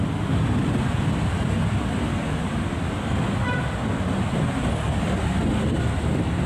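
Steady traffic and engine rumble heard from a motorcycle filtering between slow-moving cars, with a short vehicle horn toot about three and a half seconds in.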